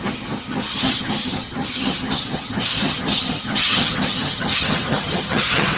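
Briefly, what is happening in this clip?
National Railways of Zimbabwe class 14A Beyer Garratt steam locomotive working a mixed freight train.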